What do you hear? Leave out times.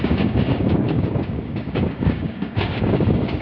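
Passenger train running along the track, heard from inside the carriage: a steady rumble of wheels on rails with a rapid run of clicks and knocks.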